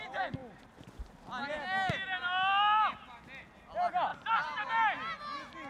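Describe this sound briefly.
Football players' shouted calls across the pitch: short, high-pitched shouts.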